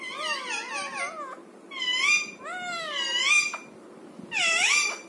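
Parakeet giving a run of wavering, warbling whining calls, four in all, with short gaps between them.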